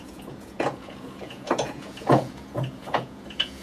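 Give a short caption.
A block of green sandalwood being set into a metal bench vise and clamped: a series of separate knocks and clanks as the wood meets the jaws and the vise handle is turned. A faint, even ticking runs underneath.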